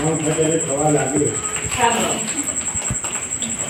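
A faint, low voice murmuring, with a steady high-pitched whine behind it and a soft thump about three seconds in.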